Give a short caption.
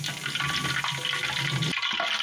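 Potato balls deep-frying in a wok full of hot oil, the oil sizzling.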